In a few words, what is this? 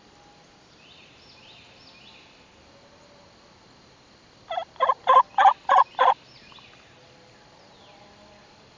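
turkey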